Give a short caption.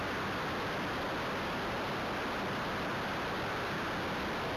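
Loud, steady rush of airflow over a camera mounted on the tailplane of an Evektor EV-97 Eurostar light aircraft in cruising flight, with the engine and propeller drone low underneath.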